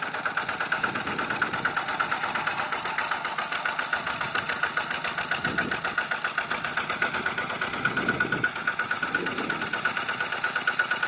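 Single-cylinder diesel engine of a two-wheel walking tractor running steadily, with a fast even firing rhythm.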